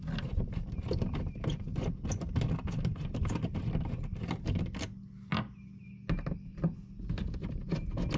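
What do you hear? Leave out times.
Screwdriver backing Phillips-head screws with washers out of a plastic access panel: a dense run of small clicks, ticks and knocks of metal on plastic.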